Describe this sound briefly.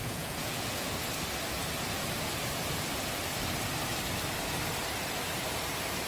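Heavy downpour: a steady, even hiss of rain falling on a wet paved street and on tree leaves.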